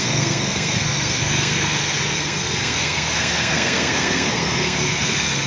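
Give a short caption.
A high-pressure washer running steadily: its pump motor hums under the hiss of the water jet spraying against a van's underbody.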